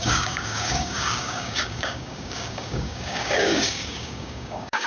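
Blue painter's tape being pulled off the roll in several rasping strips, about a second apart, and rubbed flat by hand onto an engine cylinder head.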